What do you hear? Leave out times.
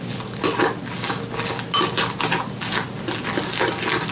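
Wire balloon whisk beating a thick cream in a glass bowl: rapid, rhythmic clicking and scraping of the wires against the glass.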